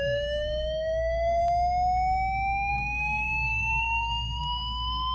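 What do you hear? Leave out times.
LifePak 15 defibrillator's charging tone: a single steady tone that rises slowly in pitch while the capacitor charges to 360 joules.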